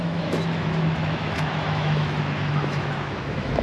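Motorcycle engine running at a steady cruising speed, heard on board, with a steady hiss of road and wind noise. The engine note fades shortly before the end.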